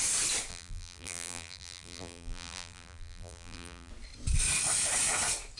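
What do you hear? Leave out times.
Aerosol spray-paint can hissing in a series of bursts as white paint is sprayed onto small plastic motion-detector parts.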